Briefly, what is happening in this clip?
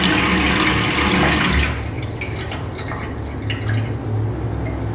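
Sensor-activated tap of a stainless steel wash unit running a stream of water into its steel basin.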